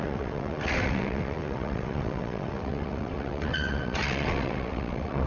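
Shinkansen cars coupling: a heavy thud about half a second in, then a brief tone and a burst of hiss a little before four seconds, over a steady low rumble.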